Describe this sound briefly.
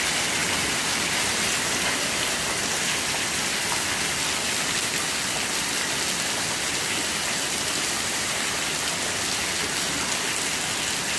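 Heavy rain pouring down and splashing on flooded paving, a steady dense hiss of drops.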